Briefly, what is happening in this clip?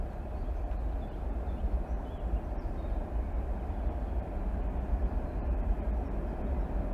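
Steady low rumble of wind buffeting the microphone outdoors.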